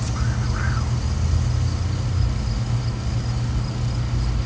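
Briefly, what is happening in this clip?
Steady low outdoor background rumble.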